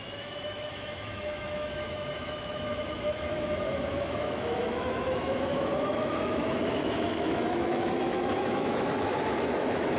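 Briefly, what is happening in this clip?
Madrid Metro 7000-series train moving along the platform, its traction motor whine climbing in pitch in several rising tones as it picks up speed, growing loud over the wheel and rail noise.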